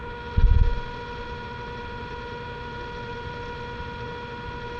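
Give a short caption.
Playback of an old 3M AVX 60 cassette recording: a click and a low thump.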